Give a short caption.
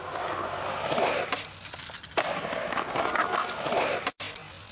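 Skateboard wheels rolling on concrete, with a few sharp clacks of the board.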